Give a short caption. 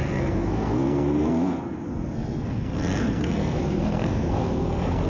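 Honda CRF450R's single-cylinder four-stroke engine being ridden hard, close to a bike-mounted camera.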